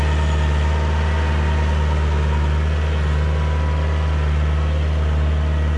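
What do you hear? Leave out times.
Kioti DK40se compact tractor's diesel engine running at a steady speed while the tractor works a field with its loader-mounted root rake.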